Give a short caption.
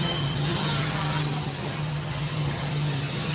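Small 50cc dirt bike engines running around an indoor arenacross track: a steady, loud drone.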